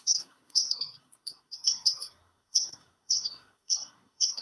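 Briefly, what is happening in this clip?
Crickets chirping.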